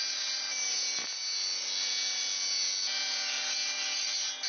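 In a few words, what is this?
table saw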